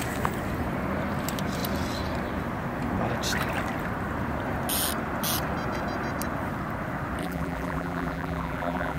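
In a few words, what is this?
fish splash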